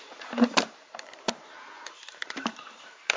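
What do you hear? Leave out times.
A plastic pry tool working along the edge of a ThinkPad laptop's screen lid, giving a run of irregular sharp plastic clicks and snaps as the surround's clips let go.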